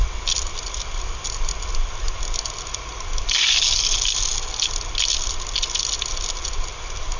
Suffolk Coastal Path, Covehithe, UK - irrigation water hose
field irrigation water wasted through heavily leaking hose connections.
East of England, England, United Kingdom, 9 May 2022